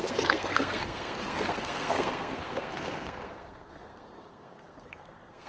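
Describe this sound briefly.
Water rushing and splashing along a canoe's hull and wake as it runs under power.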